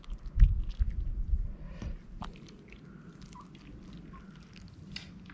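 Plastic ladle scooping chicken noodle soup from a stainless steel pot onto plastic plates: soft wet slopping with scattered light clicks of ladle on pot and plate. A low rumble, the loudest sound, comes about half a second in.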